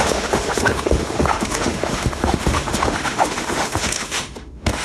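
Crinkling, rustling and irregular tapping from a large rolled diamond painting canvas being handled and unrolled, breaking off briefly near the end.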